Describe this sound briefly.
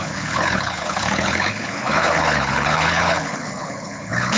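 Nissan Patrol GR off-road engines revving up and down under load as the 4x4s crawl and climb through mud and ruts. The sound comes in several clips that cut abruptly from one to the next.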